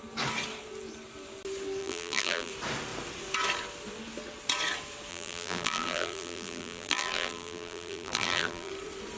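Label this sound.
wok stir-frying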